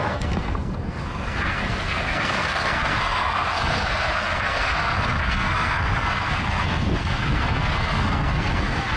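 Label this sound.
bull float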